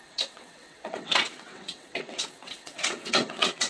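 A spoon stirring in a stainless-steel saucepan with stones in it, giving a series of short scrapes and knocks against the pan and the stones, more of them close together near the end.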